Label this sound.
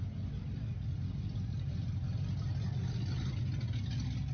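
car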